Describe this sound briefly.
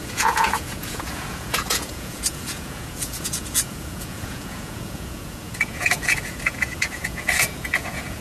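Small metal camp cookware being handled: scattered light clicks and knocks with a brief ringing clink.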